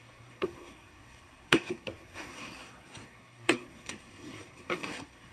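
A metal spoon scraping and knocking against a metal pot as foam is skimmed off boiling beef broth, with about four sharp clinks, the loudest a little over one and a half seconds in.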